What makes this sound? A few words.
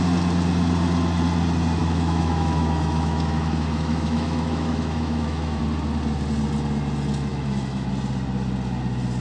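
tractor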